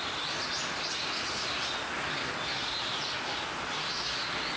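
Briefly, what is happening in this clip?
Birds chirping over a steady background hiss.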